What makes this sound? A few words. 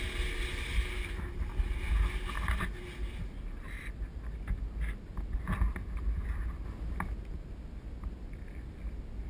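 air mover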